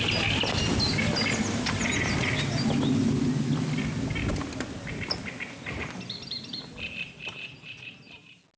Kirchstraße, Teupitz, Deutschland - Seebrücke Teupitz
Seebrücke Teupitz Zoom H4n / ProTools